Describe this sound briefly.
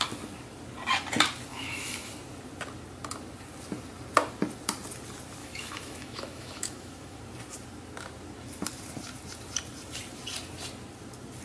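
Clatter and clicks of metal tools and small parts being handled on an opened MacBook Pro's aluminium case during disassembly.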